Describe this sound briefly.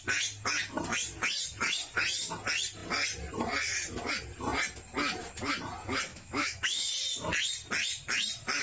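A newborn piglet squeals loudly and repeatedly while it is restrained for an iron injection and tail docking.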